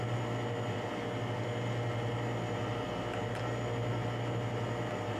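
A steady low machine hum, even throughout, with a couple of faint light clicks about three seconds in.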